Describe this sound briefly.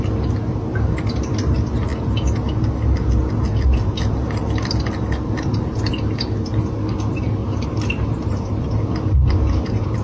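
A cat nibbling and gnawing at its own front paw: a steady run of small, wet chewing clicks.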